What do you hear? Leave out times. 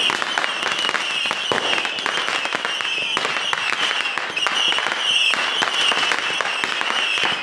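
Fireworks going off in a rapid, continuous barrage: dense sharp cracks and bangs, with a high whistle running through them.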